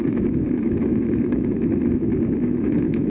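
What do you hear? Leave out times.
Steady rush of wind over a bike-mounted camera and road-bike tyres rolling on asphalt, a dull even noise that does not change.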